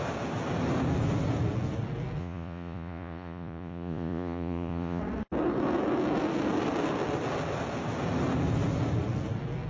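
F-35 Lightning II's single F135 turbofan during a fast airshow pass, a loud jet noise that swells and eases off. It breaks off sharply about halfway and starts again at full strength.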